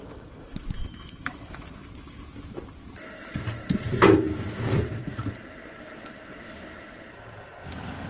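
Burning wood crackling and ticking, then a steady hiss of a fire in a small metal wood stove with crackles through it. About four seconds in comes one loud scrape or clank as the fire is tended.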